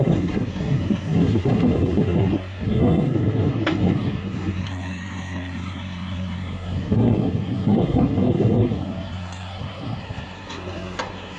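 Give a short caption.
Doosan compact excavator's diesel engine running steadily while the bucket digs.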